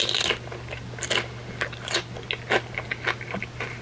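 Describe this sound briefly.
A crisp barbecue potato chip heavy with creamy dip being bitten into.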